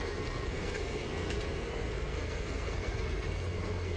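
Gas burner under the soup pots burning steadily: a constant low rushing noise with a steady hum.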